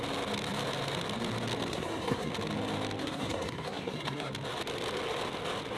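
Power King stump grinder with a 14 HP Kohler gas engine running under load, its toothed cutter wheel chewing into an oak stump and roots with a dense rattle of wood chips over the steady engine hum. It cuts off abruptly at the end.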